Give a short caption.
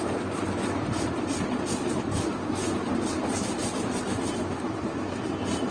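Felt-tip marker scratching on paper in many short back-and-forth strokes as a shape is coloured in, over a steady low hum.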